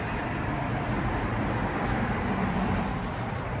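Steady outdoor background noise with a low rumble, and a faint high chirp repeating about once a second.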